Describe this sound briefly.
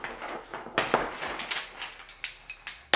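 Toy sticks and blocks knocking and clattering together as a baby bangs them, in irregular sharp knocks.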